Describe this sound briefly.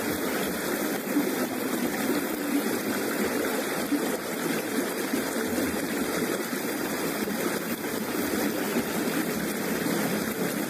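Shallow river rushing steadily over stones and small rapids.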